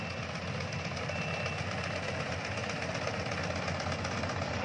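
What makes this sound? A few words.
combine harvester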